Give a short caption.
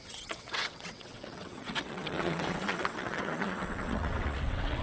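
BMX bike rolling down a bristle-matted water ramp: a few light clicks.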